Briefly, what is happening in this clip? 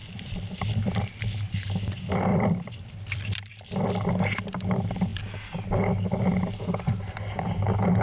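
Leaves and brush rustling and crunching with repeated irregular thuds as someone pushes through dense woodland undergrowth.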